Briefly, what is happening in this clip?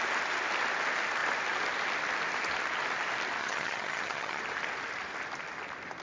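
Large audience applauding steadily.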